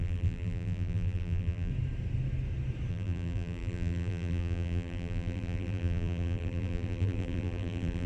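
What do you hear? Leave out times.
Double-stack intermodal freight cars rolling past close by, a steady low rumble of steel wheels on rail.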